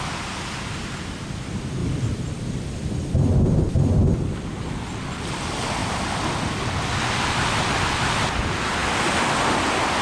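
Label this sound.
volcano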